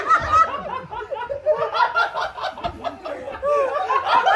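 Several people laughing and chuckling, their voices overlapping in short bursts.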